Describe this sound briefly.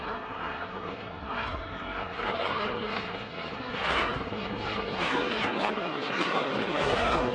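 Twin General Electric F404 turbofans of a Spanish Air Force F/A-18 Hornet running at high power as the jet climbs nose-high. The jet roar.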